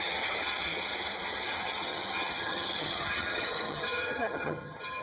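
Frisco 1630, a 2-10-0 steam locomotive, venting steam in a loud, steady hiss from low at its front end. The hiss eases about three and a half seconds in, and a few faint steady tones come through.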